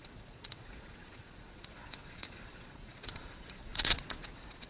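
Kayak paddle strokes in river water: faint scattered drips and small splashes, with a louder splash about four seconds in.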